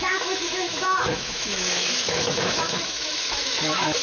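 Sliced onion tipped into hot oil in a stainless steel pot, sizzling as it starts to fry, the sizzle swelling about a second in.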